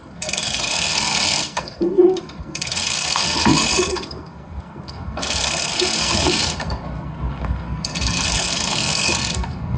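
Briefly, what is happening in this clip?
Hand chain hoist on an A-frame gantry being worked by its hand chain, lifting the front of a car body.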